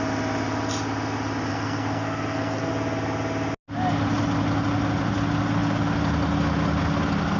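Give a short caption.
Heavy diesel engine of an asphalt paver running steadily at close range, a constant hum with a few steady tones.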